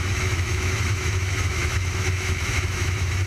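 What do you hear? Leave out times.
The Griffon Lionheart's radial engine drones steadily in cruise flight, with airflow rushing over an externally mounted camera.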